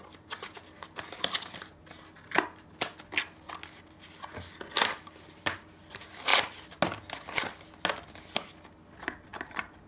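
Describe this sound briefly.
Small cardboard box and plastic packaging being opened and handled: irregular crinkles, rustles and sharp clicks.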